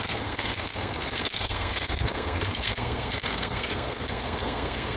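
Hand-handled plastic hose fittings on a camlock coupling clicking while being screwed together, with the small metal pin and wire ring on the coupling jingling. The light ticks come thick in the first three seconds or so, then thin out.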